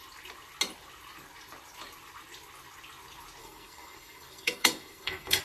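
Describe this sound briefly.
Several sharp clinks and knocks of kitchen utensils and cookware.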